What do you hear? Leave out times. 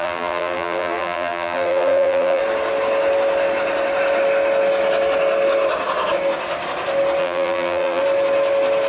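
Sound-equipped large-scale model steam locomotive's whistle sounding through its onboard speaker.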